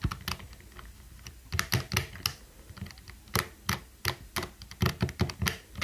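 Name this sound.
keyboard switch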